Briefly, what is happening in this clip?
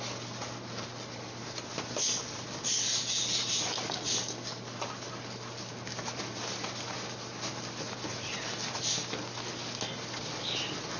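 Soft rustling and scratching of capuchin monkeys scrambling and tumbling on a mesh playpen floor, with a few brief clicks.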